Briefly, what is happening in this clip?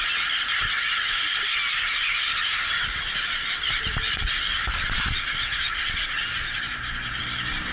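A large flock of gulls calling continuously, many overlapping calls merging into a dense chatter.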